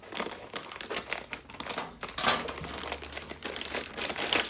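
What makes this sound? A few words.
plastic bag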